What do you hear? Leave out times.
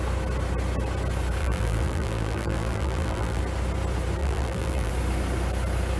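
Kubota L4701 tractor's diesel engine running steadily.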